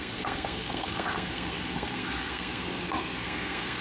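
Marinated chicken pieces sizzling as they go into hot oil and fried onion-tomato masala in a kadai, a steady frying hiss. A few short clicks, about half a second, a second and three seconds in.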